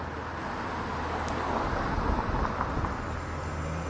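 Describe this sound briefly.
Street traffic.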